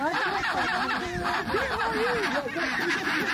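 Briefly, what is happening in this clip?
Chinstrap penguin colony calling: many overlapping honking, braying calls. The chorus changes level abruptly.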